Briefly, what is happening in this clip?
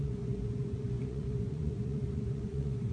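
A faint steady hum at one unchanging pitch, over a low rumble of room noise.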